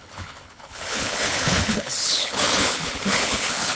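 Thin plastic bag rustling as fruit is handled into it, starting about a second in.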